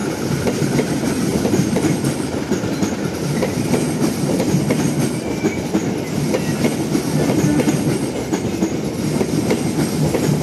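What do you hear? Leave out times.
Passenger train's coaches rolling past close by, wheels clattering with a continuous heavy rumble.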